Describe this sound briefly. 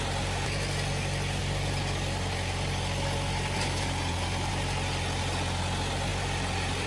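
Small crawler bulldozer's diesel engine running steadily while it pushes soil.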